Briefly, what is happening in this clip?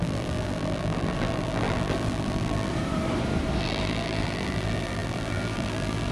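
Steady rumble of a moving vehicle, like a train running.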